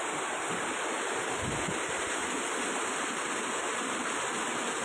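Floodwater rushing steadily across a road in an even, continuous wash of water noise, with a couple of brief low bumps about two seconds in.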